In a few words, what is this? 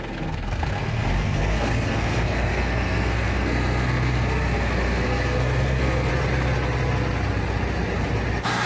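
tractor engine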